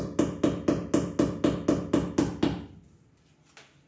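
Hammer tapping a nailed plastic cable clip into a wall, about four quick strikes a second, stopping about three seconds in.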